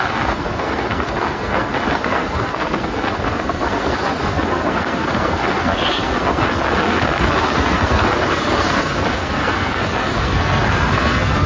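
Wind rushing and buffeting over the microphone, with road and engine noise of a Suzuki Access 125 scooter riding at about 65–70 km/h on the last of its one litre of petrol.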